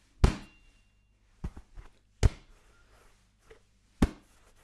Basket Ball
basket, sport, basketball, ball